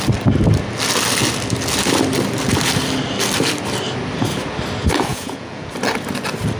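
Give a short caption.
Unpacking a spinning reel: cardboard box flaps and a paper insert rustling, and a clear plastic bag crinkling as the reel is pulled out, with irregular small knocks and clicks of handling.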